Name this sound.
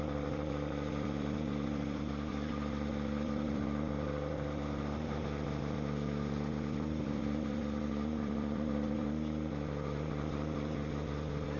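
boat engine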